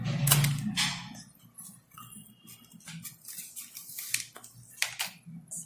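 Small scissors snipping a rolled paper stem, with a handful of short, sharp clicks and cuts and light paper handling. The first second and a half holds a louder hiss with a low hum.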